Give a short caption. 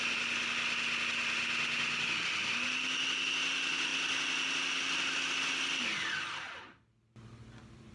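Food processor motor shredding a potato through its shredding disc, running steadily with a constant whine.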